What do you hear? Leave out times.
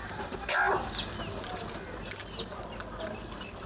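House crows cawing.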